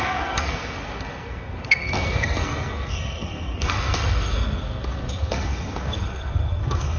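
Badminton rally: sharp racket-on-shuttlecock hits, roughly one every half-second to second, the loudest about one and a half seconds in, mixed with short high squeaks of court shoes on the floor.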